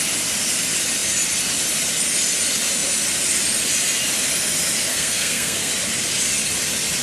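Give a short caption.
Double-stack container freight train rolling past on a curve: a steady rumble and rush of wheels on rail.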